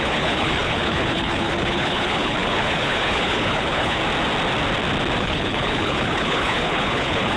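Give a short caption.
Ducati 888 90° V-twin racing motorcycle at speed, heard through an onboard camera's microphone as a loud, distorted, steady roar of engine and wind rush.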